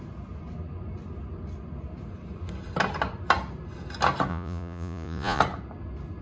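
Metal clanks and knocks as the hinged belt guard over a Myford ML7 lathe's headstock is swung down and shut against the casting: three pairs of sharp knocks in the second half, over a steady low hum.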